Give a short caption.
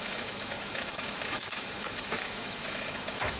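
A handful of short clicks and taps from hands handling a circuit board, seating its connector onto a computer motherboard's bus connector.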